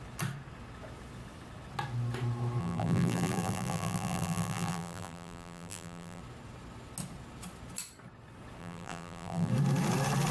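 1948 Singer 201-2 sewing machine motor spinning up and driving the bobbin winder, winding thread onto the bobbin. It runs twice: a whir that rises in pitch as it speeds up, first about three seconds in for two seconds, then again near the end. A few sharp clicks come in between as the winder is handled.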